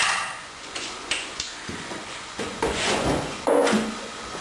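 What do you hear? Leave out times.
Kitchen clatter: a string of knocks and clinks as a frying pan is set back down on a gas hob and a glass jar is handled.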